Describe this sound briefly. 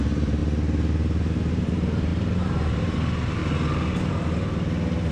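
Street traffic: engines of vehicles running and passing.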